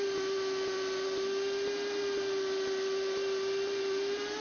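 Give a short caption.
Esco Prepzilla pipe end-prep machine cutting a bevel on a steel pipe end.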